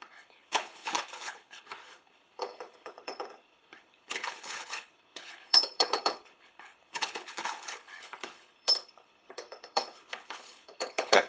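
A small measuring scoop scraping powder and clinking against a glass shot glass as flat scoops are measured out. There are about eight short scrapes and clinks roughly a second apart, a few with a brief high glassy ring.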